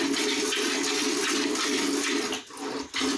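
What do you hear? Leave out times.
Hand-milking: jets of milk squirting from a cow's teats into a steel pail partly full of milk, a steady frothy, watery hiss made of quick rhythmic squirts.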